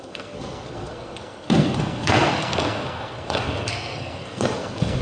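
Cycle-ball play: sharp knocks and thuds of the ball and bicycles striking each other and the floor, echoing through the sports hall. The loudest comes about one and a half seconds in, another half a second later, then a few softer ones.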